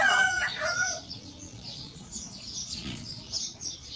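A rooster crowing once, briefly, right at the start, with small birds chirping faintly behind it.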